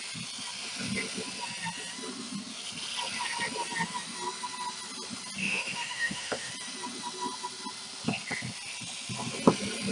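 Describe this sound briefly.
Small USB-rechargeable cordless screwdriver-drill with a metal drill bit, running steadily as it grinds away the metal stud riveting a Filofax ring mechanism: a continuous hiss with an on-and-off whine and scattered clicks.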